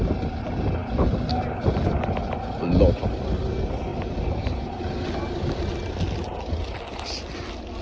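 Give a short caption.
Outdoor street noise picked up by a handheld phone: wind rumbling on the microphone over a steady vehicle engine hum.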